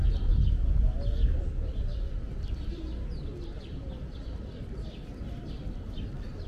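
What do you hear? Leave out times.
Small birds chirping in quick, repeated short notes over a steady low rumble of city background noise.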